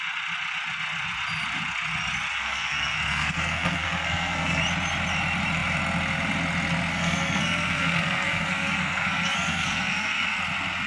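Massey Ferguson 385 tractor's four-cylinder diesel engine running steadily under load while pulling a seed drill, a little louder through the middle.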